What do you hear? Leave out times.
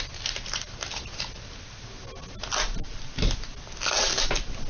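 A 2022 Bowman Chrome hobby pack's wrapper being torn open and crinkled by hand.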